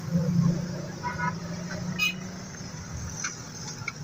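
Steady low rumble of road traffic, with a couple of short, faint higher-pitched sounds about a third and halfway through.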